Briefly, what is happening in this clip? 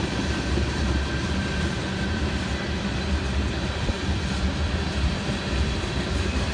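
Covered hopper cars of a freight grain train rolling past: a steady rumble and clatter of steel wheels on the rails, with thin high squealing over it.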